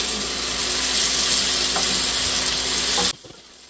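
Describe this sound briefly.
Sliced carrots, broccoli and zucchini sizzling and hissing in a hot pan as they are stirred with a spatula.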